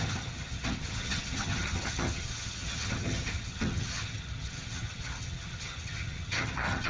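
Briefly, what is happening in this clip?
Fish being packed in a fishing boat's fish room: irregular scrapes and rattles.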